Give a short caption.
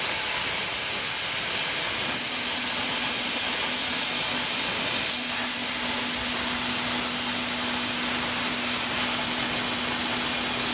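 CNC plasma table torch firing and cutting metal plate.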